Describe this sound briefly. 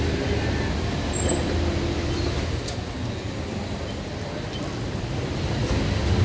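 Low, steady rumble of motor vehicles and traffic.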